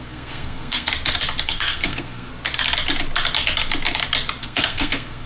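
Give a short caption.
Typing on a computer keyboard in bursts of rapid keystrokes.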